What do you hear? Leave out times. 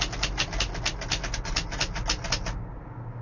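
1942 Royal Arrow manual typewriter being typed on: quick runs of sharp key clacks broken by short pauses.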